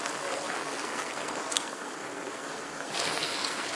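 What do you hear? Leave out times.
Labra of mixed vegetables and rohu fish head sizzling and bubbling in a pan over a gas flame, a steady hiss.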